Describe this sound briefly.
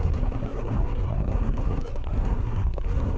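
Steady low rumble of a car's engine and tyres at motorway speed, heard from inside the cabin.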